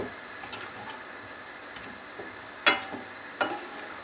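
Wooden spoon stirring gravy in a pan, knocking against the pan three times, the second knock the loudest, over a faint steady sizzle.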